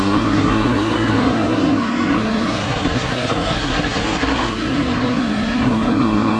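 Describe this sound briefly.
Parallel-twin adventure motorcycle engine pulling under load.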